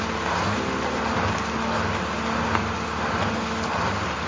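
Boat engine running steadily, a continuous even hum under the deck.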